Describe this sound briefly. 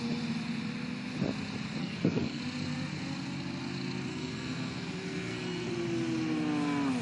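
Racing motorcycle engine running at speed, its pitch rising and falling.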